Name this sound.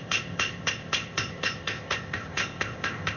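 hammer on anvil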